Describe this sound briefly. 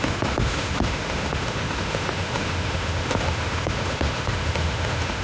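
Heavy rain falling, with many individual drops striking close by as sharp ticks.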